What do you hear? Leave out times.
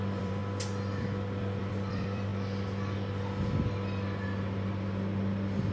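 Diesel engine of an OSE ADtranz/Bombardier DE 2000 locomotive running with a steady drone, heard close up at the coupling to the first coach.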